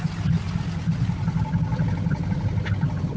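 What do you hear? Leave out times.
Whirlpool White Magic Classic top-loading washing machine spinning its tub to spin the soapy wash water out of the clothes.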